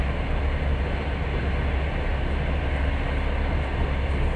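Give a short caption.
Passenger train moving along the track, heard from inside the carriage: a steady running noise of wheels on rails with a strong low drone.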